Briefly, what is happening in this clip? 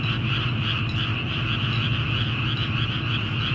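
Dense chorus of frogs calling from flooded rice paddies, a fast, continuous pulsing croak.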